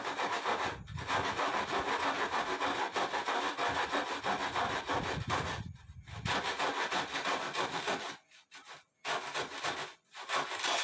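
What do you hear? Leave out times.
Hand saw cutting through wooden crib slats in long runs of quick back-and-forth strokes, broken by short pauses.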